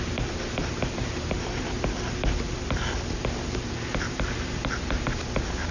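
Stylus tip tapping on a tablet's glass screen during handwriting: faint, irregular clicks, two or three a second, over a low steady hum.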